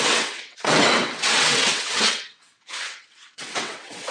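Packaging being handled and torn open: loud crackling and rustling in two long rips in the first couple of seconds, then shorter rustles.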